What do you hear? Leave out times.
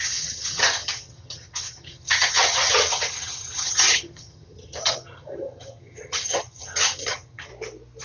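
Irregular rustling and crinkling noises, as of things being handled and moved about, in bursts of different lengths over a steady low hum.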